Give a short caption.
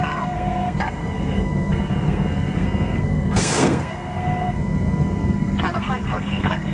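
Steady low drone of helicopter cabin noise with crew voices over the intercom.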